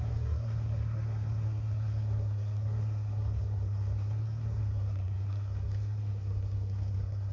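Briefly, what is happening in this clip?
1944 Willys Jeep's four-cylinder Go Devil flathead engine running at a steady low pitch as the jeep drives slowly over a dirt trail.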